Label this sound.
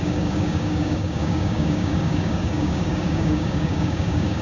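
mechanical hum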